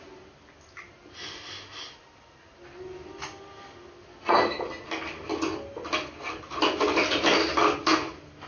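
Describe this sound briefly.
Paintbrushes clinking and rattling against a glass jar as a brush is picked out of it.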